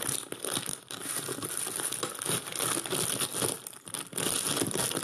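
Packaging wrap crinkling and crackling as it is pulled open by hand, in a dense, irregular run of crackles.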